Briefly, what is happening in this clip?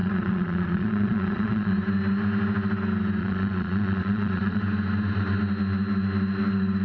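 DJI F450 quadcopter's four electric motors and propellers buzzing steadily, heard from the GoPro on board.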